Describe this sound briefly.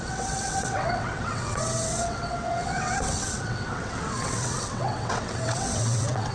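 Coyotes howling.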